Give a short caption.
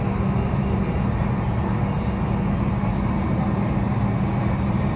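Steady running noise heard inside a Queensland Rail NGR electric multiple unit travelling between stations: a low hum with the rumble of the wheels on the rails, unchanging throughout.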